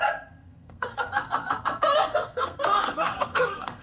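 People laughing after a joke's punchline: after a brief lull, a quick run of short ha-ha pulses starts about half a second in and keeps going.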